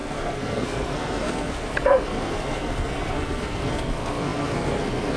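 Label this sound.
dog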